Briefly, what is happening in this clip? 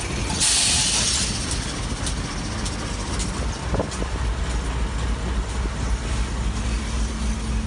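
Pacific National NR-class diesel-electric locomotives passing close by under power, a steady low engine rumble with scattered clicks from the running gear.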